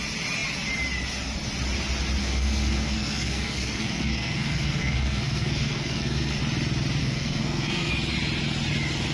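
A motor engine running steadily, a low hum that swells about a second in and holds.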